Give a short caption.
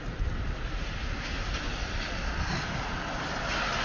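A vehicle approaching on a wet, snowy street.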